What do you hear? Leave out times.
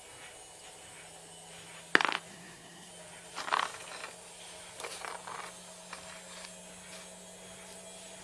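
Loose steel nails and screws clinking against each other as they are gathered up by hand from a rug and dropped into a plastic bag.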